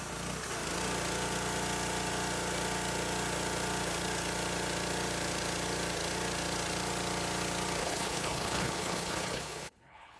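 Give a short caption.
Petrol pressure washer running: a steady small-engine drone under the hiss of the pump and spray.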